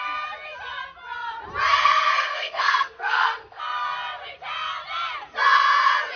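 A group of young voices chanting and shouting together, with loud unison bursts about one and a half seconds in and again near the end, and quieter calls between.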